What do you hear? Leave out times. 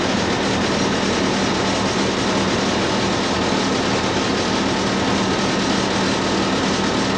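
Steady engine and running noise inside the cab of a British Rail Class 47 diesel locomotive, from its Sulzer 12LDA28 twelve-cylinder engine.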